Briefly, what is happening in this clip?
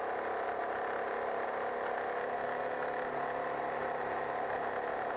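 Single-seater race car's engine running under load on track, recorded from the car itself, with steady wind and road noise.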